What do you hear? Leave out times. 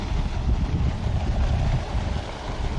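Wind buffeting the microphone, a steady rushing noise with gusty low rumbles.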